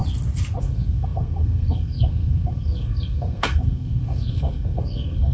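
Chickens clucking in the background, with a steady run of short high falling chirps. A single sharp click about three and a half seconds in.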